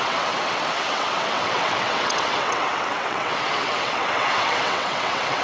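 Steady rushing noise of big ocean waves breaking and churning whitewater, with no distinct events.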